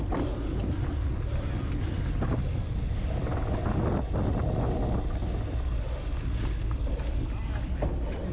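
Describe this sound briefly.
Wind rumbling on an action-camera microphone as a cyclocross bike coasts downhill over rough grass, with scattered knocks and rattles from the bike. Brief shouts from spectators come through now and then.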